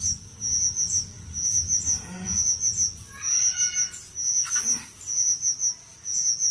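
Crickets chirping: short, high chirps repeating in an even rhythm, the usual night-time ambience.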